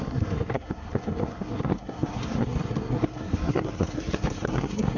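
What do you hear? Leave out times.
Aprilia Pegaso 650 Strada's single-cylinder engine running under way, mixed with wind rushing over the microphone.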